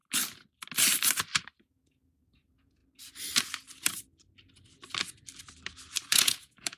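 Hands tearing the top strip off a foil-lined bag of whole-bean coffee, then pulling the bag open. It comes as a series of short, sharp rips and rustles, with a brief lull about two seconds in.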